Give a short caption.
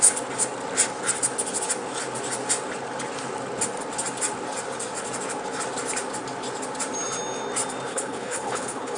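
Handwriting: a pen scratching out quick strokes, in runs with short pauses, over a faint steady hum.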